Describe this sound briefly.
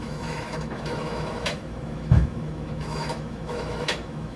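Rotary telephone dial being wound round and let go to spin back.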